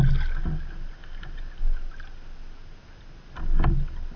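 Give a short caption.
Open canoe being paddled with wooden paddles: water splashing and dripping off the blades, with reeds and branches rustling and crackling against the canoe and paddle.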